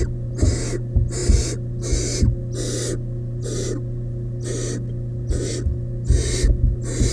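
Barn owl nestlings giving their rasping, snore-like begging hisses, short breathy calls about every half second that overlap from more than one chick. Low thumps and scuffles of the chicks shifting on the nest-box floor come in between, over a steady low hum.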